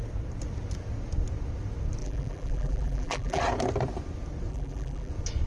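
Scattered metallic clicks and clinks of a ratchet, socket and cable lug being worked at a car battery terminal, with a louder clatter of handling about three seconds in, over a steady low rumble.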